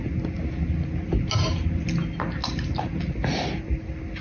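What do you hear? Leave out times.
A toddler eating: scattered light clicks of a metal spoon against a bowl, with wet chewing and mouth noises.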